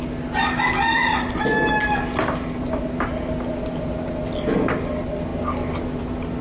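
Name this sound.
rooster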